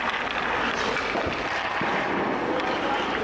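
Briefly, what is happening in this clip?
Ice rink ambience: a steady, echoing wash of skates scraping the ice and voices in the hall, with a faint knock or two from hockey sticks and puck.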